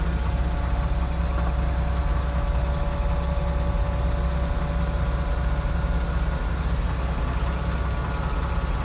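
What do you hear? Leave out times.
1953 Dodge B4 pickup's flathead six-cylinder engine idling steadily.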